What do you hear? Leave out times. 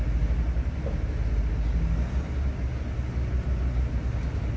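John Deere 624G wheel loader's diesel engine running steadily as the loader climbs onto a lowboy trailer deck: a continuous low rumble.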